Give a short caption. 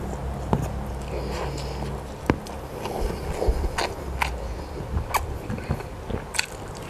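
A person eating close to the microphone: chewing and biting, with irregular crisp crunches and clicks.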